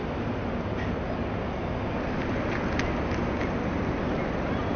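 Steady low rumble and hiss of harbour waterside ambience, with a few faint clicks a little past the middle.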